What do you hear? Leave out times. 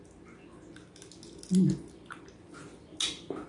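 A person chewing dried salted fish and fried rice with the mouth close to the microphone: faint wet mouth clicks and smacks.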